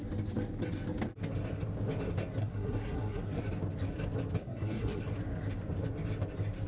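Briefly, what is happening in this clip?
A bicycle-towed trailer cart rolling along an asphalt road: a steady rumble and rapid rattling from its wheels and frame.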